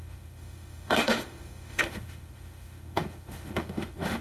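Objects being handled and set down: a couple of sharp knocks about a second in, then a few lighter taps and clatters.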